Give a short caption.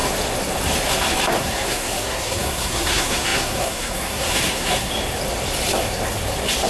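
Kitchen handling noises while a salad is made: a few scattered light knocks and clicks.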